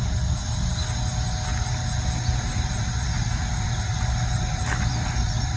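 Steady high-pitched insect trilling over a constant low rumble.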